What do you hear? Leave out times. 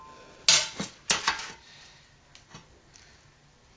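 Metal spoon clanking and clinking against a stainless steel pot and a glass blender jar while cooked broccoli is scooped across.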